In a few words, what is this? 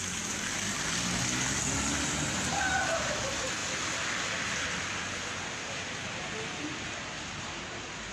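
street ambience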